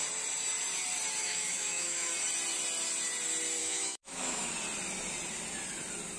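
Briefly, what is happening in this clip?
Handheld electric power cutter running and cutting, loud, with a whine that shifts in pitch as it bites.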